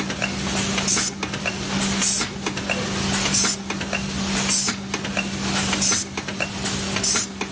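Automatic food-container forming machine running: a steady hum with a short hiss of air about every second or so and light clicking as each stroke of the press drops formed containers onto the conveyor.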